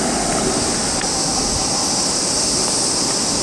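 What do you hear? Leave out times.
A steady, high-pitched chorus of summer insects chirring.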